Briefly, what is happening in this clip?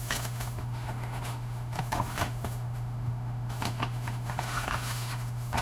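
Paper pages of a handmade junk journal being turned and handled: short, irregular rustles of paper, over a faint steady low hum.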